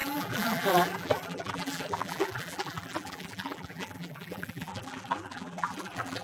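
Liquid slurping and gurgling as a yogurt drink is sucked up through the long straw of a drinking helmet, with irregular small pops and clicks.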